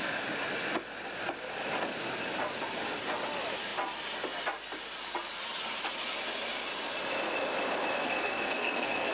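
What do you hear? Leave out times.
BR Standard Class 4 4-6-0 steam locomotive 75078 and its coaches rolling past at close range as the train arrives at the station.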